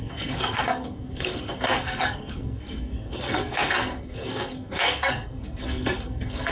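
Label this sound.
knife chopping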